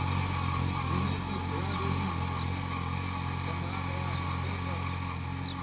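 Compact tractor's engine running steadily under load as it pulls a cultivator between crop rows, fading slightly as it moves away.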